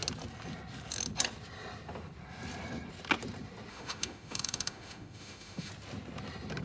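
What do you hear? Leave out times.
12 mm offset ratcheting wrench clicking as it turns a T60 Torx bit to tighten the oil filter adapter bolt on a Jeep XJ 4.0. A quick run of clicks comes first.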